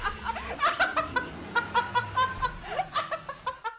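Laughter: quick runs of short giggling laughs, tailing off near the end.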